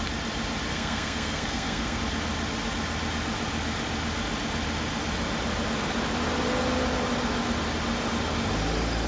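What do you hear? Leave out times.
A car engine idling steadily in street traffic.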